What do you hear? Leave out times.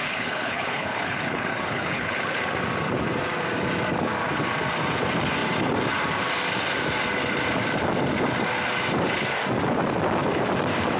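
Eurocopter EC135 rescue helicopter's rotors and turbines running as it lifts off and climbs, a steady high whine over the rotor noise.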